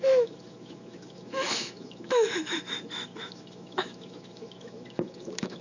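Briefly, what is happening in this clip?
A woman's stifled laughs and breathy gasps in a few short bursts.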